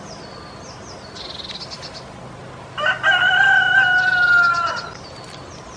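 A rooster crowing once, about two and a half seconds in, ending in a long held note that falls slightly in pitch. Small birds chirp faintly throughout.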